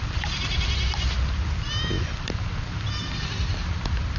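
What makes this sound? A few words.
animal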